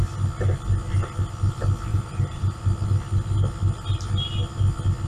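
A low hum that pulses several times a second, with no speech over it.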